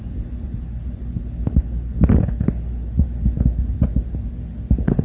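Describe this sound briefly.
Insects trilling steadily at a high pitch, with irregular knocks and thumps over it.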